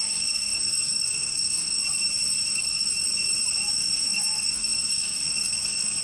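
A steady high-pitched whine with several overtones, unchanging, over a constant low rumble.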